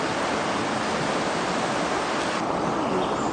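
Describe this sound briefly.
Fast-flowing river rushing: a steady wash of water noise.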